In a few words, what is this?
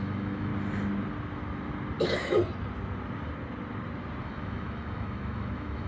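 hum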